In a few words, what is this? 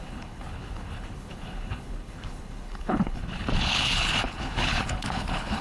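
wind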